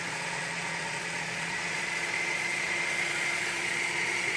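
High-speed blender running as it purees a thick cashew and coconut-milk sauce, a steady motor whine that rises slightly in pitch about a second in.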